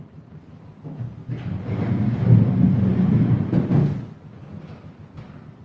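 A person rummaging for something, a rustling, scraping noise that builds over about a second from a quarter of the way in, holds for about two seconds and stops fairly suddenly.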